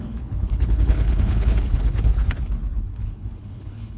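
A loud, rough rumble with rustling and knocks, from the phone's microphone being handled and moved around. It swells about half a second in and eases off after about three seconds, over the car's steady low road noise.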